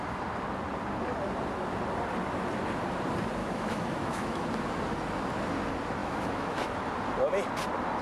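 Steady background noise of an outdoor field, with faint voices of players calling out about seven seconds in and a few light clicks.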